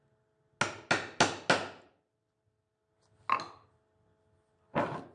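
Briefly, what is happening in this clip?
Hammer striking a wood chisel to chop waste out of a joint socket: a series of sharp strikes, with a quick run of four evenly spaced blows early on and a denser run later.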